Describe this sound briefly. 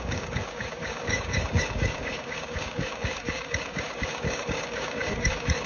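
Automatic 3-ply face mask making machine running at production speed.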